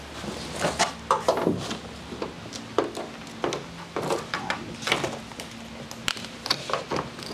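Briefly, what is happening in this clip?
Irregular knocks, scrapes and rustles as a Geo Tracker's top panel is pulled and worked loose by hand, with its torn backing material crinkling.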